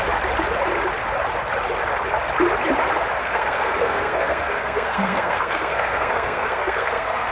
Weir and running water, Lübbenau, Germany - Weir and running water, cyclists over metal bridge
Running water bubbling over the small weir. 3 cyclists cross the metal bridge.
Brandenburg, Deutschland